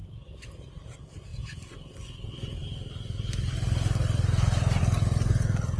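A motorbike passing: its engine grows louder about halfway through, peaks, and eases off near the end, over a faint steady insect hum.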